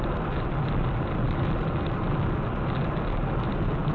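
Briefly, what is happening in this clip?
Car driving, heard from inside the cabin through a dashcam microphone: loud, steady engine and road noise with a low hum.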